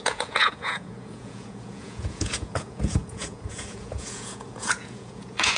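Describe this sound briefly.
Clicks and knocks of jars and lids being handled on a kitchen counter.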